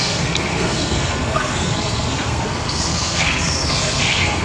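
Outdoor birds calling, repeated high falling notes in short groups, over a low steady hum, with a single sharp click about half a second in.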